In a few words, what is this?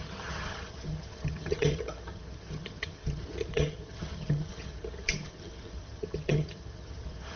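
clicks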